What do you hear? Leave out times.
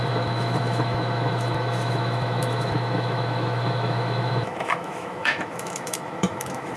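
Kitchen work sounds.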